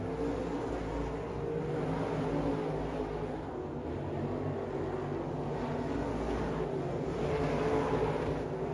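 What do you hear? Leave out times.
Dirt late model race cars' V8 engines running together as the cars circle a dirt oval track, a steady drone that swells and fades a little as the cars pass.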